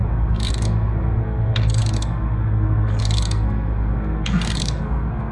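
Socket ratchet tightening the Suzuki SV650's oil drain bolt down onto its crush washer: a short run of pawl clicks on each back-stroke, five runs a little over a second apart, over a steady low hum.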